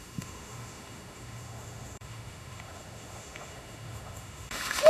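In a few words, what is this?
chicken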